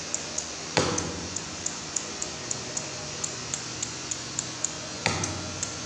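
Grooming scissors snipping at the fur around a dog's face in a steady rhythm of short, sharp clicks, about three to four a second. Two louder knocks come about half a second in and near the end.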